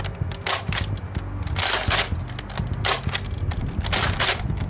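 Nerf Vortex Praxis pump-action disc blaster being pumped and fired over and over: four plastic rasping clacks about a second apart, with a low wind rumble on the microphone.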